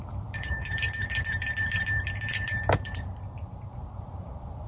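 Small handbell rung rapidly for nearly three seconds, a quick run of strokes with a bright ringing tone, then stopping.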